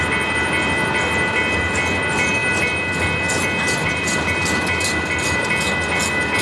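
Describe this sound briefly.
Union Pacific double-stack intermodal train rolling steadily past: the container cars' wheels rumble and click in a regular rhythm over the rails, with steady high-pitched ringing tones above the rumble.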